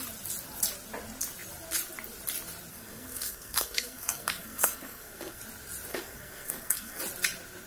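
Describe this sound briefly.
A person chewing rice and curry eaten by hand, with wet mouth smacks and many irregular sharp clicks, and fingers mixing rice on a steel plate.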